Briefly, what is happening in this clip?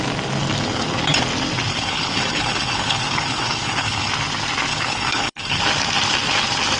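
Beef chunks and sliced onions with spices sizzling and bubbling in a pan, a steady faint crackle. It is broken by a few sharp clicks and by three brief moments where the sound cuts out completely.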